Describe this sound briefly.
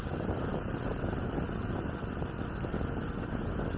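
Steady wind buffeting the camera's microphone while riding a bicycle along a road: a continuous low rush with no distinct tones.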